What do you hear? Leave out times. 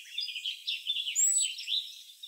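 Goldcrest nestlings begging at the nest.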